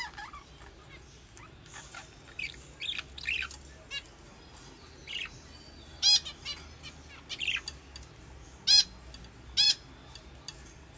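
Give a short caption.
Young budgerigars making scattered short chirps and squawks.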